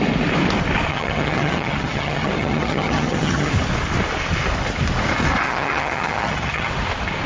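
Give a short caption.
Skis sliding and scraping over a groomed piste at speed, mixed with wind noise on the microphone.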